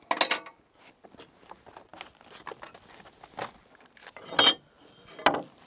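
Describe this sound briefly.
Long steel timber screws clinking as they are handled and laid on a wooden bridge deck: several sharp metallic clinks.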